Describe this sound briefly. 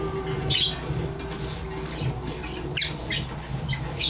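Rosy-faced lovebird chirping.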